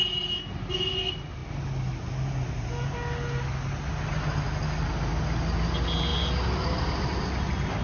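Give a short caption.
Heavy diesel trucks running in slow roadside traffic, a steady low engine rumble.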